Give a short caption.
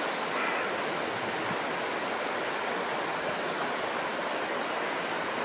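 Shallow river flowing steadily around stepping stones, a constant rushing of water.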